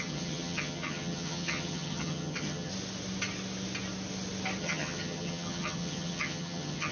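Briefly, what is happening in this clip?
Metal spatula scraping and clanking against a steel wok in irregular strokes as noodles are stir-fried, with a continuous sizzle from the hot pan over a steady low hum.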